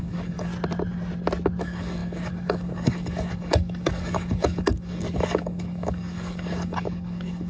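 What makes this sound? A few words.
plastic panel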